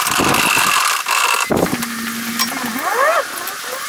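A wheeled wooden workshop trolley rolling over a concrete floor with a low rumble, then a sharp knock as it stops, followed by a few short rising squeaks.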